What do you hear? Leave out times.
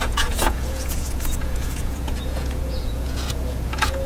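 Light scratching and ticking of a Sharpie marker marking the edges on a steel cross member.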